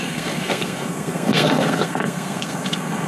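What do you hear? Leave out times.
Hand socket ratchet turning a bolt under the front of an ATV.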